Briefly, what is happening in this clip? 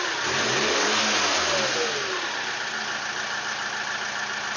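Alfa Romeo 147 1.9 JTDm 8-valve turbodiesel running through a downpipe and an open exhaust with no silencer, the particulate filter and catalytic converter kept. It idles steadily.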